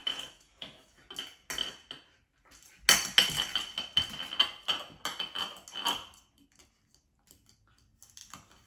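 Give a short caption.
Hard plastic dog puzzle-toy pieces clattering and clicking against each other and the hardwood floor as a husky puppy noses and paws at them.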